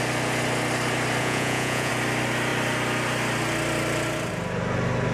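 A small engine running steadily, a low even hum under a constant hiss. About two-thirds through the hiss drops away and the low hum grows louder.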